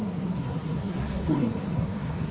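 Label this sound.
room hum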